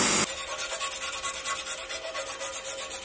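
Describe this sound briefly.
Wooden tool handle being sanded by hand: rapid back-and-forth rubbing strokes of abrasive on wood.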